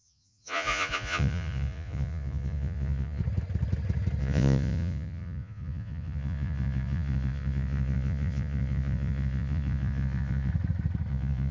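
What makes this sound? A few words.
motorcycle engine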